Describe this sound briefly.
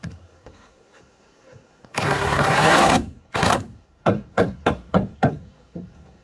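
Handheld electric power tool working bamboo.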